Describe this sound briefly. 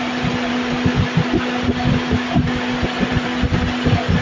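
A Toyota Vios four-cylinder petrol engine running at idle with a steady hum, over an uneven low rumble and thumps.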